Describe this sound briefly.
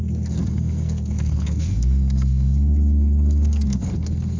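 Engine of an off-road vehicle heard from inside the cab while driving, revving up and easing off several times.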